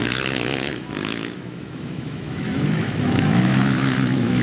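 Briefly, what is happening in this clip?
Racing quad engines revving hard as quads pass close by, the pitch rising and falling with throttle and gear changes.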